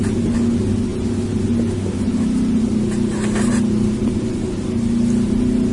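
Steady low background hum, with a few faint writing strokes now and then.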